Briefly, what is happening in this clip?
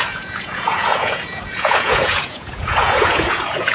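Legs wading through shallow, muddy floodwater.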